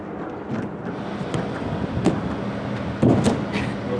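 Slaps and thuds of a gymnast's round-off back tuck on an inflatable air track. There is a sharp slap a little after two seconds, then the loudest thump, the landing on a crash mat, just after three seconds.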